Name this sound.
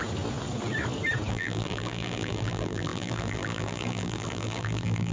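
thunderstorm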